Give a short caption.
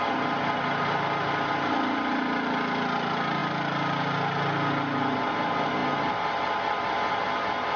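Metal lathe running under power while the tool takes a cut across the face of a spinning flange, lubricated with kerosene.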